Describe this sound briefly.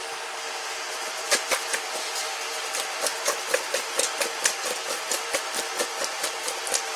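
Buttered potato chunks tossed in an enamelware bowl, clattering against its sides in quick, irregular clicks and knocks.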